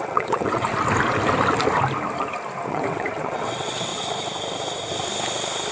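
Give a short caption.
Scuba diver breathing through a regulator underwater.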